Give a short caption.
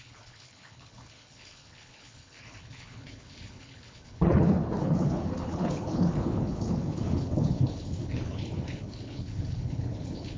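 Steady rain.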